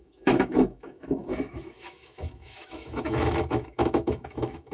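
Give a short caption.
Handling noise from an Akai AP-001C turntable chassis being turned over and set down on a bench mat: irregular bumps, scrapes and rustles.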